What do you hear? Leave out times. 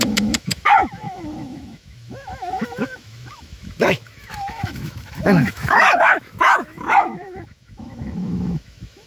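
German hunting terrier (Jagdterrier) barking and yipping in short bouts while working a fox earth, mixed with sharp scratching and clicking sounds.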